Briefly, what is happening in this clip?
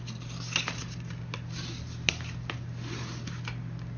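Bone folder rubbing along folds in cardstock to crease them firmly, in short scraping strokes with scattered sharp clicks and taps of the folder and card against the cutting mat.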